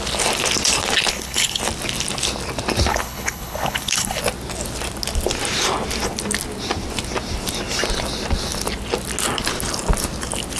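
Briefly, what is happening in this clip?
Eating sounds of a man biting and chewing chicken adobo with his hands.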